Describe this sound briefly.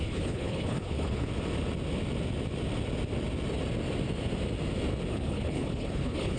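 Honda ST1300's V4 engine running at road speed under heavy wind rush, steady throughout.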